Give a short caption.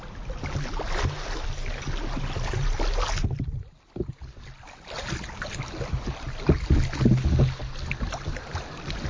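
Lake water sloshing and splashing right at a hand-held camera as a swimmer moves in the shallows, with many small splashes.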